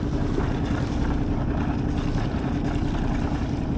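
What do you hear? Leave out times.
Steady low wind rumble across the microphone aboard a small sailboat moving in light air, with faint water sounds.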